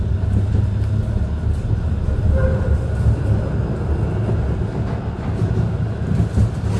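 Moderus Beta MF19AC low-floor tram heard from inside the passenger cabin while running: a steady low rumble of the tram rolling on the rails, with scattered small clicks and rattles.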